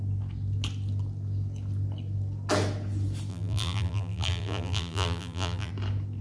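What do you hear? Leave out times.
A person eating close to the microphone: chewing and biting into a chicken leg and mouthfuls of rice eaten by hand, with crunches and sharp mouth clicks scattered throughout. A steady low hum runs underneath.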